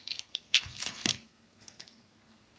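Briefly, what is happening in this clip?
Gift wrapping crinkling and rustling as a present is unwrapped by hand, with sharp crackles and some tearing.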